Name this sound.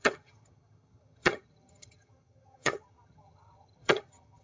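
grass threshing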